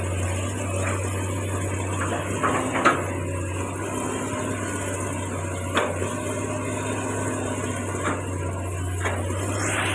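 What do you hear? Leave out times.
Komatsu PC200 long-arm excavator's diesel engine running steadily under working load, with occasional sharp knocks.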